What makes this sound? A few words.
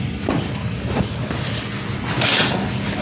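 handling noise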